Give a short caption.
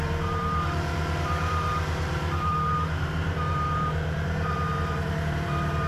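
Tracked skid steer's diesel engine running, heard from inside the cab.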